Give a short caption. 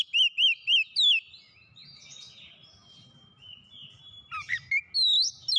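Oriental magpie-robin (kacer) singing: repeated bursts of loud, rapid, high-pitched chirps and whistles, often the same sharp note several times in a row, with short pauses between phrases.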